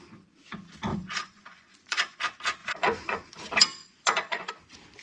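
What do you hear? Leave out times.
Hand tools on the steel tie rod end of a Porsche 928 steering linkage: irregular metal clicks, taps and scrapes as the nut on the ball stud is worked.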